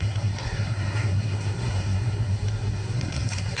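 A few faint clicks and taps of tarot cards being handled as the next card is drawn from the deck, the clearest just before the end, over a steady low background hum.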